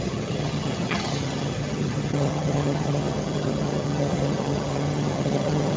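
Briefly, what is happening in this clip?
Steady low roar of a large LPG gas burner firing under a big cooking pot.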